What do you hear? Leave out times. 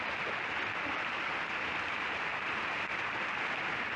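Mountain stream running over rocks: a steady rushing hiss, with a few sharp clicks.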